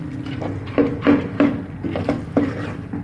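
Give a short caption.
Metal ladle scraping and knocking against a metal cooking pot while stirring lentils frying in oil, in irregular strokes, some of them sharp clinks.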